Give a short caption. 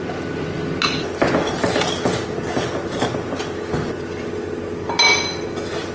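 Chopsticks stirring flour into a wet dough in a glass bowl: scattered taps and scrapes against the glass.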